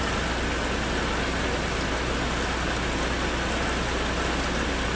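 Steady rain falling during a thunderstorm: an even hiss with no thunder, over a steady low hum.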